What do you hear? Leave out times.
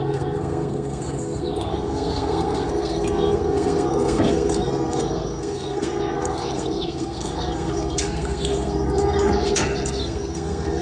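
Great tits pecking at a wire-mesh peanut feeder: irregular light taps and clicks of beaks and feet on the metal.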